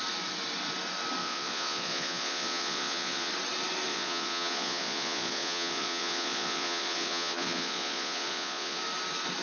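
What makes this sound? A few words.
robot vacuum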